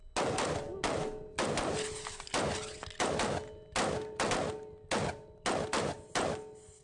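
Two AR-15-style semi-automatic rifles firing in a rapid, uneven string, about a dozen shots roughly half a second apart. A steady metallic ringing sounds under the shots.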